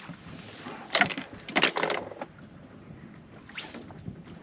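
Water lapping against the hull of a small fishing boat, with several louder slaps, the strongest about a second and two seconds in.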